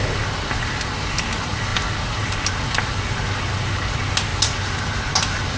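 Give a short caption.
Burning wood fire crackling: a steady hiss broken by irregular sharp pops and snaps, some clusters of several quick cracks together.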